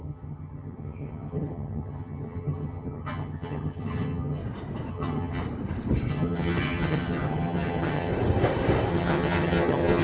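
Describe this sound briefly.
Kawasaki R160B subway train with Siemens propulsion pulling into a station.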